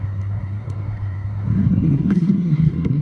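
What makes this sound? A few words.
motorcycle engine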